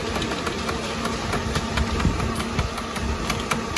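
64-egg incubator's egg-turning motor running, a steady low hum as the rollers slowly turn the eggs, with a few faint ticks and low knocks.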